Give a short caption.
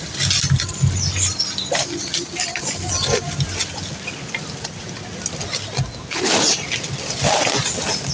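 Cut wooden branches being handled and packed into a woven plastic sack.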